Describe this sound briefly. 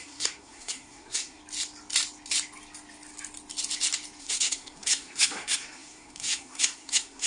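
Sandpaper worked by hand along the cut edge of a small plastic model part: a series of faint, short, irregular scratching strokes.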